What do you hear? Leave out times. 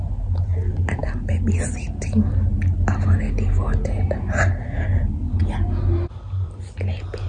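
A woman whispering, too soft for words to be made out, over a steady low hum.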